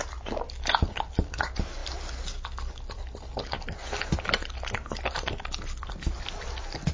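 A French bulldog biting and chewing watermelon flesh: many small wet crunches in quick, irregular succession, over a low steady hum.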